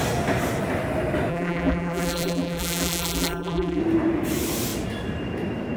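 New York City subway train slowing as it pulls into the station: a steady rumble of wheels on rails, with a whine that falls in pitch as the train slows. Short bursts of hiss come about two seconds in and again near five seconds.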